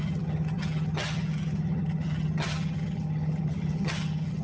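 Engines running: a fast, steady engine beat with a sharp bang about every second and a half.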